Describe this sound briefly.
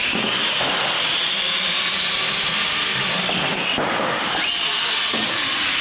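Electric R/C monster trucks racing, their motors and gearboxes giving a high whine that climbs in pitch as they accelerate, holds.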